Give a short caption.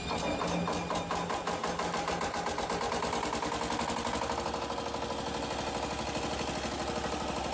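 Single-cylinder Petter-type diesel engine of a 7.5 kVA self-start generator starting on its electric starter.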